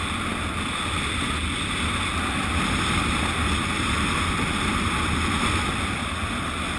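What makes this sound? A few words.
wind noise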